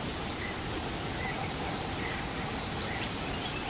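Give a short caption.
Steady, high-pitched chorus of insects.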